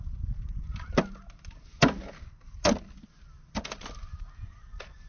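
A pickaxe and a shovel digging stony soil, with dirt and stones tossed into a metal wheelbarrow: sharp strikes and scrapes about once a second over a low rumble.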